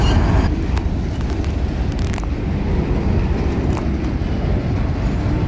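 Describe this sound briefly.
Freight train of autorack cars rolling past close by: a steady loud rumble of steel wheels on the rails, with scattered clanks and knocks from the cars.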